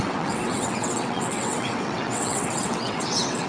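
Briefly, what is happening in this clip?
Small songbirds chirping, with many quick, high-pitched chirps overlapping throughout, over a steady background noise.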